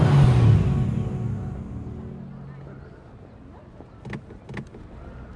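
Car pulling up and coming to a stop, its engine note falling as it slows and then fading away. Near the end come two short sharp clicks, a car door latch being worked.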